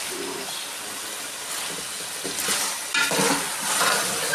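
Metal ladle stirring aloo gobi in a metal pot, with a few sharp scrapes against the pot about three to four seconds in, over a soft sizzle of the curry cooking in ghee.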